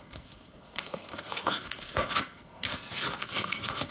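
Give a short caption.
Cash envelopes and papers rustling and crinkling as they are handled on a desk, with sharp taps and clicks throughout.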